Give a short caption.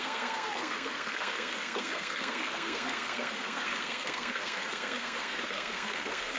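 Small, shallow woodland stream running over stones: a steady rushing trickle of water.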